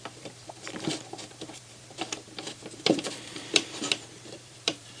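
Scattered light clicks and taps of a CD player's plastic disc tray being pushed and fitted by hand against the drive's loader mechanism, a few louder knocks among them.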